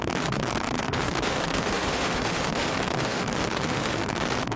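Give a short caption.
Loud, steady rush of wind buffeting the microphone on the open deck of a moving motor boat. The wind is mixed with the boat's running noise and the churning water of its wake.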